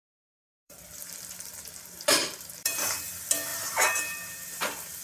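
Onion-tomato masala sizzling in an aluminium kadhai, with a wooden spatula stirring and scraping against the pan in several sharp strokes. The sizzle starts suddenly about half a second in, after silence.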